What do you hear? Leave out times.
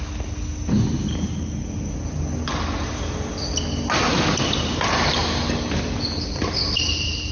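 A badminton rally.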